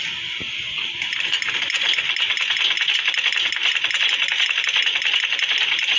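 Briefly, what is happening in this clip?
Sewing machine stitching through trouser fabric.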